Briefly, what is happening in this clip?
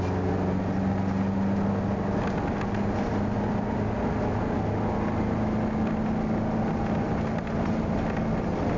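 Detroit Diesel 8V71 two-stroke V8 diesel of a 1972 Flxible New Look bus, heard from inside the bus as it pulls away and accelerates.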